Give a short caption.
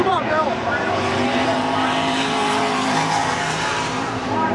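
Dirt Modified race cars' V8 engines running hard as a pack races around the track.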